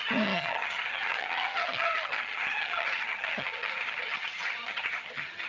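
Audience applauding, with many voices laughing and calling out over the clapping, dying down near the end.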